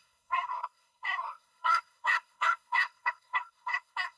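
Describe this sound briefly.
Friction pot turkey call worked with a striker, yelping: a few slower single notes.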